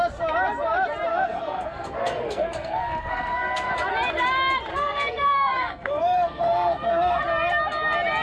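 Spectators and players yelling and cheering on a hit in a youth baseball game: several voices shouting over each other in long, drawn-out calls that rise and fall.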